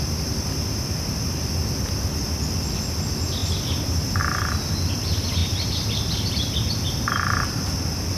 水上巷, Puli Township, Nantou County - In the bamboo forest
In the bamboo forest, Bird sounds, Traffic Sound
Zoom H2n MS+XY